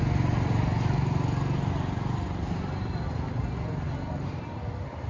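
Motor scooter engine passing close by and fading away over the first couple of seconds, leaving general street noise.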